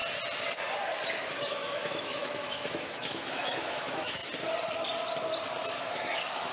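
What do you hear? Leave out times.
Live court sound of a basketball game in an arena: a ball dribbled on the hardwood and sneakers squeaking, over a steady crowd din with voices.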